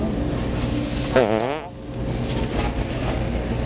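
A short fart noise from The Pooter fart-noise toy about one and a half seconds in, wavering rapidly and falling in pitch. It plays over a steady low background hum.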